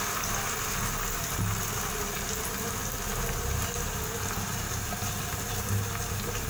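Beaten egg and chopped onion, tomato and chili frying in sunflower oil in a pan: a faint, steady sizzle with fine scattered crackles as the egg sets.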